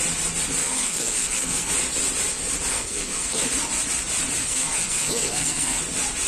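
Whiteboard eraser rubbing marker off a whiteboard in repeated wiping strokes.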